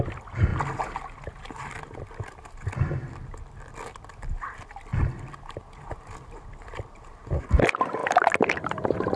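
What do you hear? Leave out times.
Water sloshing and gurgling.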